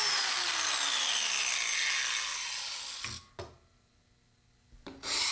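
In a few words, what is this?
biscuit joiner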